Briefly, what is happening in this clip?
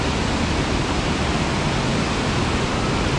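Loud, steady rush of falling water, such as a mountain waterfall or torrent.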